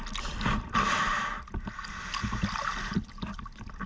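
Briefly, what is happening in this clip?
Seawater splashing and sloshing right at the camera as a snorkeler moves through the shallows.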